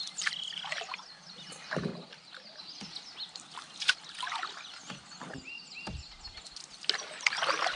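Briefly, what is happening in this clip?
Canoe paddling on calm water: the paddle blade dipping and pulling.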